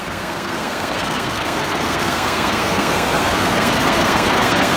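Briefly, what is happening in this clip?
Fast-flowing river rushing over rapids: a steady water noise.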